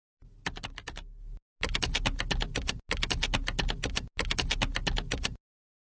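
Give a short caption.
Computer keyboard typing.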